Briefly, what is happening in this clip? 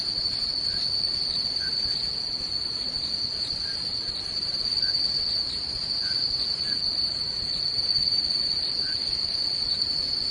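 A night chorus of crickets: a steady, high-pitched trill that never breaks, with faint, lower chirps dotted irregularly through it.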